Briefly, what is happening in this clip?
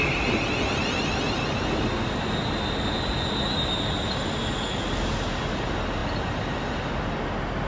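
Class 350 Desiro electric multiple unit coasting slowly past as it arrives at the platform, with a steady running rumble.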